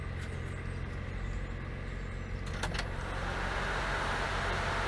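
A click about three seconds in, then a hiss that swells and holds as the Walbro electric fuel pump primes with the ignition keyed on, the engine not started, building fuel pressure through a new adjustable fuel pressure regulator.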